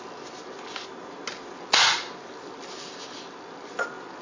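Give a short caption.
Flat of a chef's knife slapped down to crush garlic cloves on a plastic cutting board.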